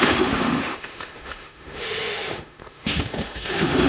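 Bubble wrap rustling and crinkling as it is handled, in a few short stretches with brief pauses between.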